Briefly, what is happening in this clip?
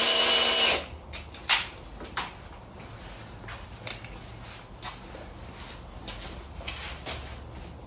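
Cordless drill spinning an oil-pump priming tool in a freshly built V8, pumping break-in oil up to the lifters and rockers.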